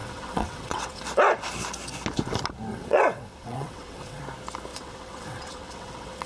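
Dogs play-fighting, with two loud short barks about a second and a half apart and small clicks in between.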